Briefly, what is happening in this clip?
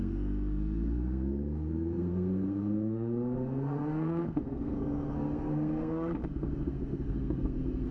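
Kawasaki ZX-10R inline-four with an SC-Project aftermarket exhaust, pulling away from idle and accelerating through traffic.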